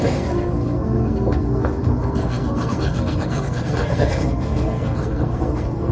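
Manual toothbrushes scrubbing teeth: a quiet, steady scratchy brushing.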